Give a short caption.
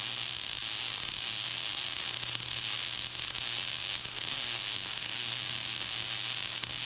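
MIG welder arc crackling steadily as a bead is run on a steel axle housing's spring perch.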